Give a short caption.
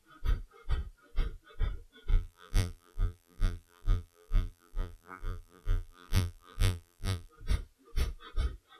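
A woman doing Kapalabhati breathing.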